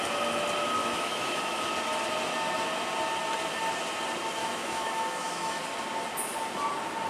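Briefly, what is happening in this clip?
Taiwan Railway TEMU2000 Puyuma tilting electric train moving along the station track: a steady running noise with a whining tone from its electric drive.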